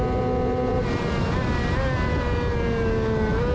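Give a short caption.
2020 Yamaha R6's inline-four engine at high revs, heard onboard over heavy wind rush.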